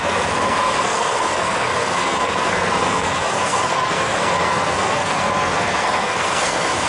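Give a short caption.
Caterpillar 385C LME hydraulic excavator's diesel engine and hydraulics working steadily through a dig-and-load cycle, with a Caterpillar 769D dump truck's engine idling alongside. A steady whine sits over the engine noise.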